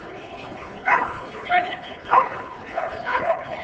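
Dog barking about five times in short, sharp calls, roughly a second apart, while running an agility course.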